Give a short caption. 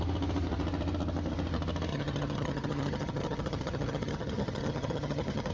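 A car engine running steadily, its pitch sagging slightly a few times.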